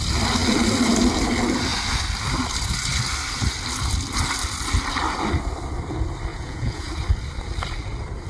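Water from a hose running into a plastic bucket, a steady splashing hiss that grows quieter about five and a half seconds in.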